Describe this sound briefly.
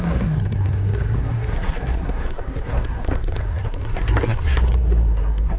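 Engine of an off-road 4x4 driving along a rutted dirt track.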